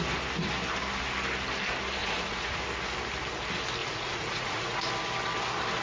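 Tofu and vegetables sizzling in a nonstick frying pan while a spatula stirs them, with a couple of light knocks of the spatula against the pan.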